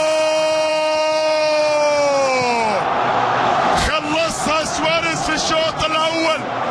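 A football commentator's long, held shout of "goal", lasting about three seconds and sagging in pitch as it ends, followed by more excited shouting, over a stadium crowd cheering.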